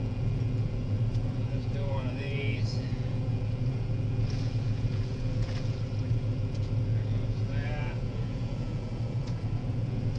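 Combine harvester running, heard from inside its cab: a steady, even low drone from the engine and machinery.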